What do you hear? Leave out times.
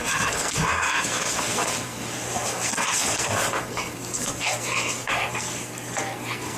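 Tibetan Mastiffs panting as they tug on a rope toy, with irregular short scuffling sounds from the struggle.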